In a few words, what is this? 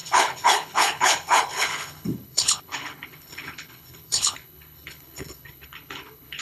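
popcorn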